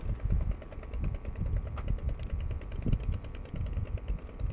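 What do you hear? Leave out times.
Wind buffeting the microphone in an uneven low rumble, over a steady, fast mechanical ticking like a small engine running.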